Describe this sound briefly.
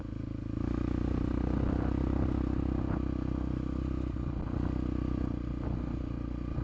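Enduro motorcycle engine running steadily while riding a rocky, sandy trail.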